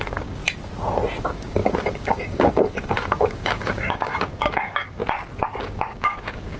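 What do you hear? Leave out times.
A wooden spoon clinking and scraping in a glass dish of creamy milk dessert, mixed with chewing of the mouthfuls: many short sharp clicks in quick, irregular succession.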